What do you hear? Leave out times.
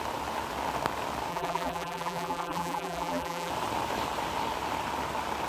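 Heavy rain falling steadily, with scattered sharp ticks of single drops standing out.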